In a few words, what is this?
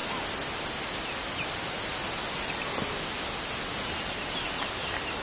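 insect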